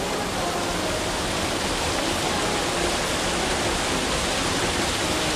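A mountain stream rushing over boulders and a small waterfall: a steady, even rush of water.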